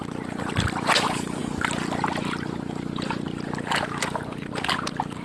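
A boat engine running with a steady low hum. Scattered light clicks and ticks sound over it, the sharpest about a second in.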